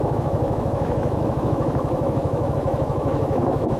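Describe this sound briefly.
Suzuki Gixxer SF 155's single-cylinder engine running steadily as the motorcycle rides a rough, rocky off-road track, with a handful of sharp knocks and clatters from the bike jolting over stones.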